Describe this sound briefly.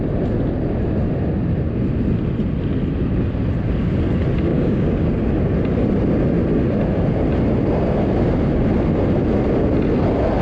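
Wind rushing over the microphone and the tyres rolling on cracked pavement as a mountain bike descends, growing steadily louder as speed builds.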